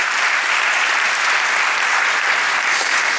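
Congregation applauding, the clapping swelling and then dying away near the end.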